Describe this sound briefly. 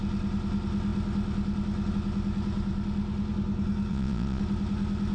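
Subaru boxer flat-four engine idling steadily on its first cold start after being reinstalled, with its uneven Subaru rumble. A faint steady whistle runs over it, which the owner puts down to the engine running with only the downpipe fitted.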